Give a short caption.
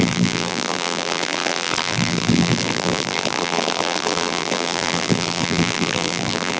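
Skis scraping and carving on hard-packed snow, the noise swelling and fading turn by turn, with wind rushing over the microphone.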